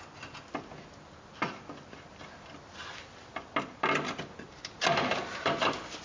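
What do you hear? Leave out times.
Land Rover Discovery 3 spare-wheel winch knocking and scraping against the underbody as it is worked by hand into its mounting.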